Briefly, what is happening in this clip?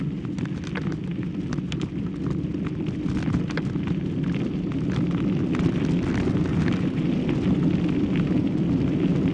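Handling noise on a handheld camera's microphone while it is carried.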